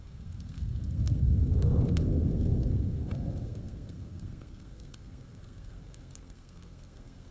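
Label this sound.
thunder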